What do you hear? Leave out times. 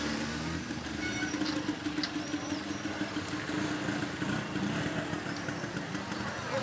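Motorcycle engines running at low speed alongside a crowd of cyclists, over indistinct chatter of many voices.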